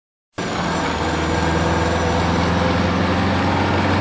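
Bus engine running steadily, cutting in suddenly about half a second in.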